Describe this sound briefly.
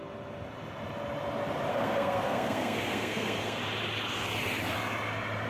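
Heavy semi-trucks driving past on a highway: tyre and engine noise swells as a truck approaches and passes.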